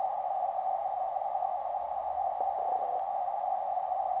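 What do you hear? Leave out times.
Steady, even hiss of creek water heard through a submerged waterproof camera, held in a narrow middle pitch band.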